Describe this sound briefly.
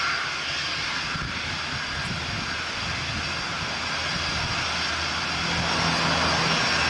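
Boeing 747 freighter's jet engines running at taxi power: a steady high whine over engine rush, growing louder as the jumbo turns toward the microphone.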